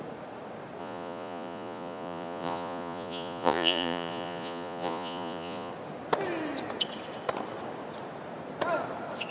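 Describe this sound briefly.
Tennis ball being struck back and forth in a long rally on a hard court.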